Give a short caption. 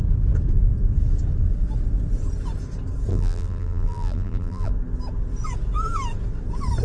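A dog whining in short whines that rise and fall, over the steady low rumble of a moving car.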